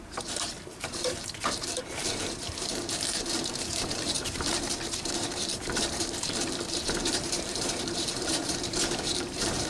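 A six-millimetre tap with its deburring chamfer tool cutting a thread in a metal bar as the lathe chuck is turned slowly by hand: a faint steady scraping rasp with scattered sharp clicks, more of them near the start and around nine and a half seconds in.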